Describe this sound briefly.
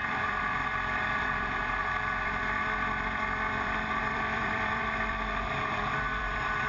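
IAME Leopard 125cc two-stroke kart engine running continuously at fairly steady revs, its note drifting slowly.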